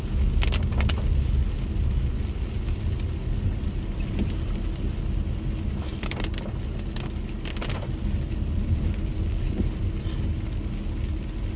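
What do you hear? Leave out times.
Steady low rumble of a car driving on a wet road, heard from inside the cabin, with scattered sharp ticks over it.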